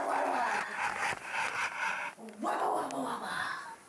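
Wordless vocal sounds in two drawn-out stretches, the first about two seconds long and the second shorter after a brief break.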